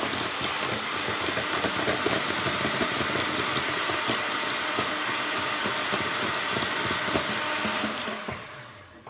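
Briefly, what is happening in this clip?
Electric hand mixer running at speed, its beaters whisking eggs with sugar in a stainless steel pot.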